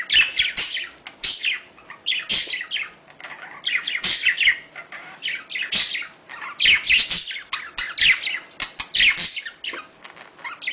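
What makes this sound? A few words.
budgie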